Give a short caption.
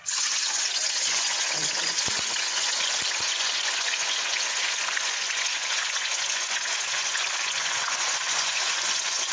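Bengal gram dal deep-frying in hot oil in a metal wok.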